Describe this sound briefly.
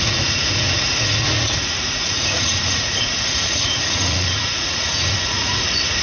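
Wood lathe running with a steady hum while a hand-held turning chisel cuts into the spinning wooden spindle, a hissing scrape of the cut that comes and goes in stretches as the tool is pressed to the wood.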